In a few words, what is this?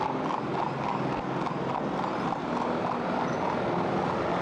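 horse hooves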